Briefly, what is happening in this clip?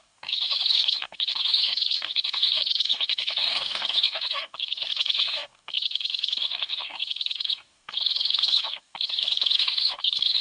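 Black stork nestlings giving begging calls.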